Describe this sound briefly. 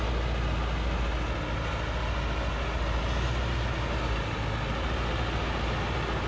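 Engine of a Hoa Mai diesel truck loaded with acacia logs, running steadily as the truck crawls over rocky ground.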